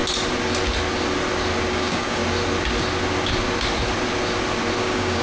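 Computer keyboard keys being typed, a few separate irregular clicks spaced through, over a steady low hum.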